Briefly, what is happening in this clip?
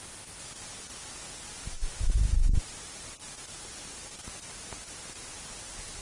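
Steady hiss of a silent film transfer.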